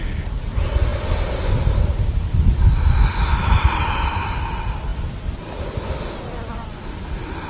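A woman's slow, deep breaths, several soft breaths in and out, over a low rumble of wind on the microphone.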